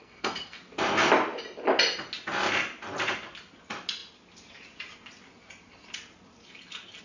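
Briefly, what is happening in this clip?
Close-up eating sounds of biting into and chewing chicken drumsticks.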